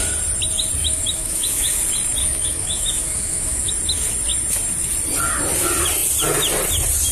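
Newly hatched chicken chick peeping: a run of short, high, falling peeps, thinning out around the middle and picking up again. A brief muffled noise comes about five and a half to six and a half seconds in.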